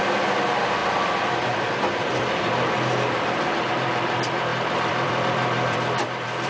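M109A3 2½-ton army truck's multifuel diesel engine running steadily, heard from inside the cab, with a short click and brief dip in loudness about five and a half seconds in.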